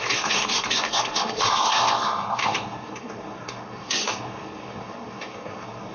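Computer keyboard typing: a quick run of keystrokes for about three seconds, then a few separate key presses.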